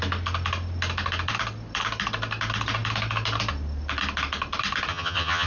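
Keychron K8 aluminium-framed mechanical keyboard with tactile brown switches being typed on fast, a rapid clatter of keystrokes in bursts with two short breaks, about one and a half and three and a half seconds in.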